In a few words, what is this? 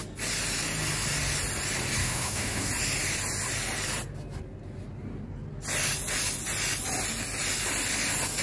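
spray can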